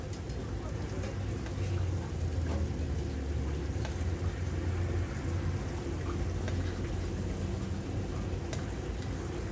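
Food sizzling on a gas range over a steady low hum, with a few light clinks of metal as sautéed vegetables and sauce are tipped from a stainless saucepan into a takeout container.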